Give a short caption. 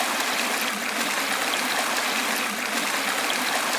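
A small rocky stream running steadily over a little cascade of stones, a continuous even rush of water.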